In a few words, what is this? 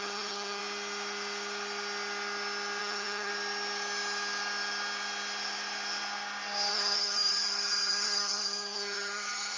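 CNC router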